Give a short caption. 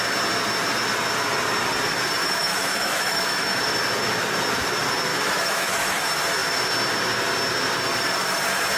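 Upright vacuum cleaner running continuously on nylon Berber carpet.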